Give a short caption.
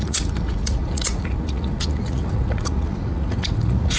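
Small steamed ba khía mangrove crabs being bitten and cracked apart while eating: a scatter of sharp shell crunches and snaps with chewing in between.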